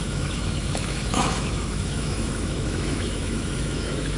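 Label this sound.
animal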